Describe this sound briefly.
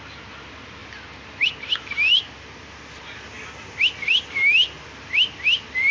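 Grey cockatiel chirping: short, sharp calls that rise in pitch, in quick clusters of two to four with pauses between.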